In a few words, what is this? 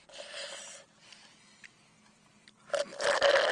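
drinking straw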